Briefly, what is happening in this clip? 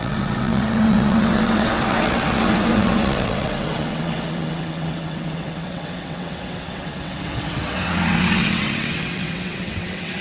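Heavily loaded trucks driving past one after another, diesel engines running under load with tyre noise, loudest as each truck passes close.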